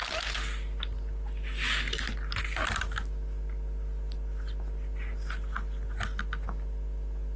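Graphite pencil scratching across drawing paper as construction lines are darkened along a scale, in two short spells of quick strokes, then a few faint ticks of the pencil and ruler.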